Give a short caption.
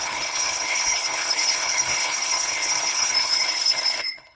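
Alarm clock ticking faintly.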